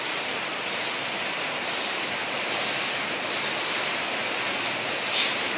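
Electric arc welding on a steel angle-iron ladder: the arc gives a steady hissing, sputtering noise, with a short louder flare about five seconds in.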